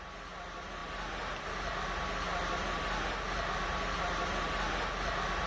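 Hydraulic excavator's diesel engine running steadily during demolition: a constant low drone with a thin steady whine over it, growing louder over the first two seconds.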